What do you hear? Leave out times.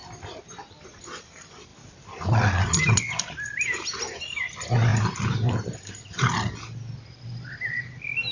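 Two dogs play-fighting, making intermittent dog vocalizations in several bursts.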